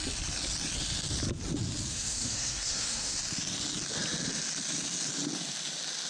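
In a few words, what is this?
frying food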